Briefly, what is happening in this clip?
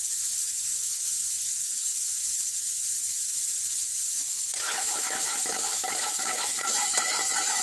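Vegetables sizzling steadily as they fry in an aluminium pan.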